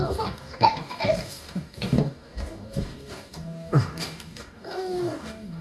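Children's wordless vocal sounds, babbling and giggling in short bursts, with a few sharp knocks.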